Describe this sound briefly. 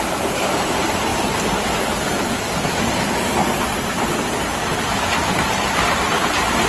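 Toy O-gauge model ALCO diesel locomotives running on tinplate track: a continuous rumble and rattle of wheels and motors.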